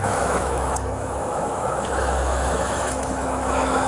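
Steady background hiss and low hum picked up by a police body-camera microphone outdoors at night, with a man sighing near the end.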